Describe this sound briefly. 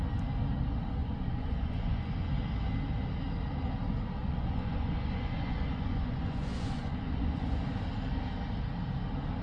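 Air ambulance helicopter's turbine engines running during start-up and warm-up, heard from a distance as a steady rumble with a faint high whine.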